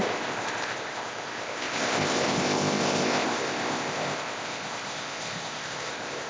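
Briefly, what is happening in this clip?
Small sea waves washing against shoreline rocks, swelling and easing a few times, with a few short clicks.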